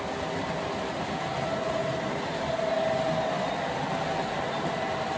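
Model trains running on a layout: a steady whir of the locomotives' electric motors with the rumble of wheels rolling on the rails, swelling slightly about two and a half seconds in.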